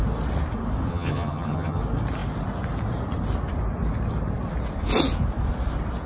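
Steady low rumble of outdoor background noise, with one short breathy hiss about five seconds in.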